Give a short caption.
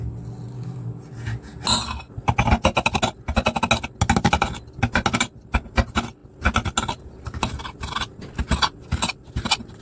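Kitchen knife cutting a red bell pepper on a glass cutting board.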